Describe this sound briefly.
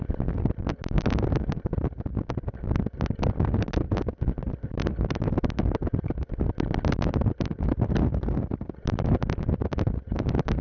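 Ride-mounted camera jolting and rattling over a rough, overgrown dirt trail: a continuous rumble broken by constant irregular knocks and clatter, with tall grass and branches brushing past close by.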